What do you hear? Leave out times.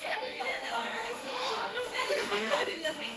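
Several people chattering at once, voices overlapping with no single clear speaker.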